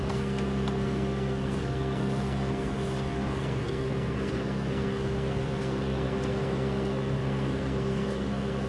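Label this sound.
tractor engine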